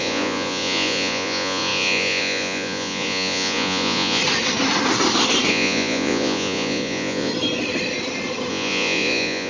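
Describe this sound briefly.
Intermodal freight train's container and trailer cars rolling past, their wheels clattering over the rails with a steady squealing tone.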